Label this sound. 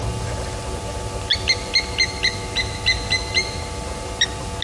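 lapwing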